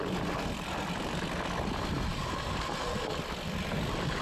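Specialized Turbo Levo electric mountain bike rolling fast down a dirt forest trail: a steady rumble of tyres on dirt and the bike rattling over the ground, with wind buffeting the camera microphone.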